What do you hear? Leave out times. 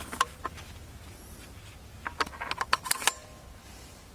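Metallic clicks and clatter of a 37mm launcher being opened and loaded by hand.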